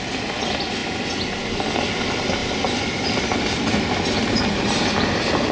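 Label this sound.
ambience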